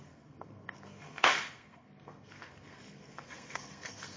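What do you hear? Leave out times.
Paper pages of a picture book being handled and turned by hand.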